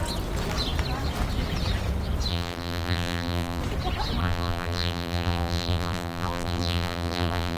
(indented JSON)
{
  "title": "berlin, paul-linke-ufer - Canalside ambience",
  "date": "2022-04-13 17:30:00",
  "description": "On the footpath by the Landwehrkanal. Recorded with Shure VP88 stereo microphone. Walkers, joggers, cyclists, birds. Distant traffic.",
  "latitude": "52.49",
  "longitude": "13.43",
  "altitude": "39",
  "timezone": "Europe/Berlin"
}